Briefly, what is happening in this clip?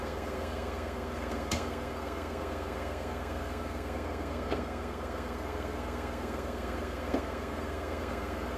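A steady mechanical hum runs throughout, with a few light clicks of utensils against pans.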